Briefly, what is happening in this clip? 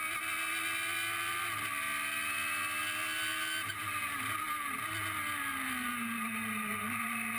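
Radical SR3 race car's engine heard from the cockpit at speed on track.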